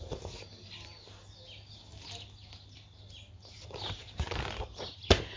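Pages of a large picture book being turned and handled: soft paper rustles with a sharp tap a little before the end, over a quiet outdoor background.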